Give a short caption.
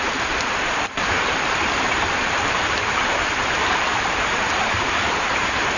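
Steady rushing of flowing water, like a forest stream.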